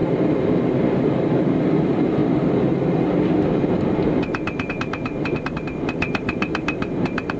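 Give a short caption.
A steady low rushing noise runs throughout.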